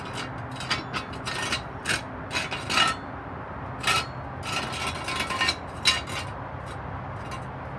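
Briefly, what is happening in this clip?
Metal hand tools clicking and rattling during oil-change work under a vehicle.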